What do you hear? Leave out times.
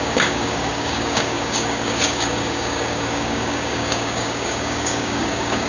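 Refrigerator running with a steady low hum and hiss.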